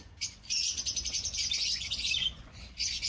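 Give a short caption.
A flock of lovebirds chattering.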